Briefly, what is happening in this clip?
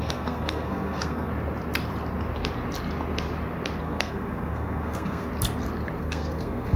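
A person chewing fresh strawberries up close to the microphone: irregular, soft, wet mouth clicks and squishing, over a steady low hum.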